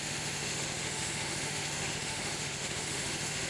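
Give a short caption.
Band sawmill running and sawing lengthwise through a teak log: a steady mechanical drone with the hiss of the band blade in the wood.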